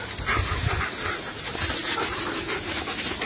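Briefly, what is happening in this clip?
A puppy and another dog play-wrestling, panting and scuffling, with scattered sharp clicks.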